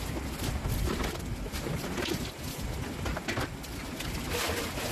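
Knocks and clatter from a large plastic cooler being opened and handled, with a hose moved about beside it. There are several sharp knocks a second or so apart.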